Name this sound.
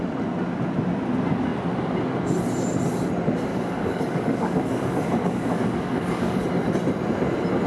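train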